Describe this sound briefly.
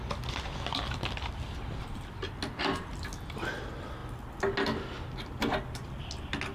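Scattered small clicks, taps and rattles of a pressure gauge and brass quick-connect fittings being handled and fitted onto a pressure washer's pump outlet by hand, with the engine stopped.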